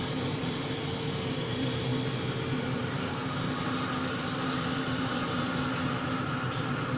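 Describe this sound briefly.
Optical lens edging machine running.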